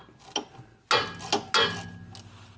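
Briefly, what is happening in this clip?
Hand ratchet with a triple-square bit on an extension clicking in several quick runs as the CV joint flange bolts are turned, with scattered single clinks of metal tools.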